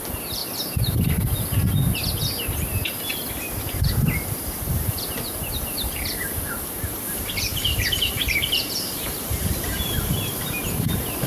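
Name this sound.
birds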